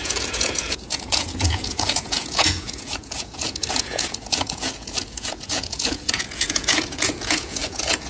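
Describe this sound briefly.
Irregular metal clicks, taps and clinks of hand work on a Minsk motorcycle engine's side cover, its bolts already out, as the cover is worked off.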